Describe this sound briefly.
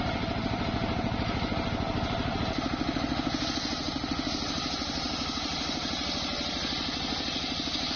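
Homemade engine-driven circular sawmill running steadily as its large blade rips lengthwise through jowar logs.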